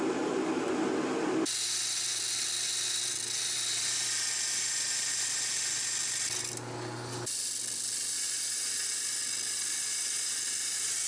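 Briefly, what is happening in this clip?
Electric drill spinning an abrasive cut-off disc, grinding through thin galvanized sheet steel. The noise is loud and continuous, with several abrupt changes, and in the latter part a steady low hum runs under it.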